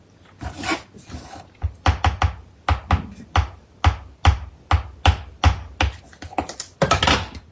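Ink pad tapped repeatedly against a clear stamp on an acrylic block to ink it, a quick run of light plastic taps, about three a second.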